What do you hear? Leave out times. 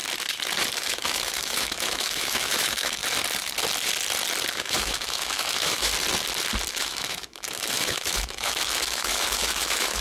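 Small plastic bags of diamond painting drills crinkling and rustling as they are handled and sorted, pausing briefly a few times.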